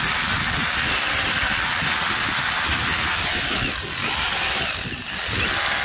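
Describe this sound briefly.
Einhell Herocco 18V brushless cordless rotary hammer boring into reinforced concrete with a masonry bit, hammering continuously.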